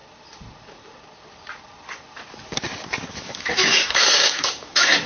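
Handling noise: a few light clicks, then two loud bursts of rustling, rubbing noise about three and a half and four and a half seconds in.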